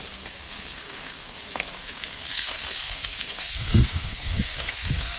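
Pollack fillets sizzling in sunflower oil in a frying pan on a portable gas stove, skin side down. The sizzle grows louder about halfway through, and there are a few low bumps near the end.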